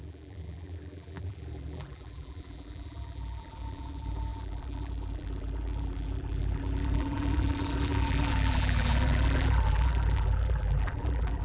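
Motorcycle engine approaching, growing louder until it passes close by about nine seconds in, then fading as the bike rides away.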